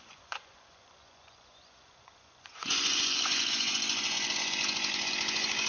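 Stihl MS251C two-stroke chainsaw catching about three seconds in after a quiet pause, then running steadily and revving up near the end.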